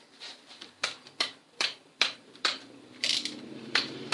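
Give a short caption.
Socket ratchet clicking as a spark plug is worked in the cylinder head.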